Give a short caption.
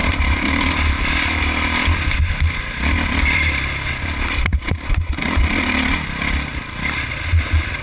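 Dirt bike engine running and revving as the bike climbs rocky single track, with clattering and a few sharp knocks as it rides over rocks.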